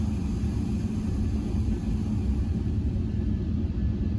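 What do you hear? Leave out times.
Steady rumble and hum of a Tri-Rail commuter train in motion, heard from inside a passenger coach.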